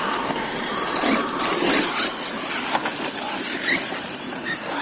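Radio-controlled car driving, its electric motor whirring in short rises of pitch over steady noise, with a few sharp knocks.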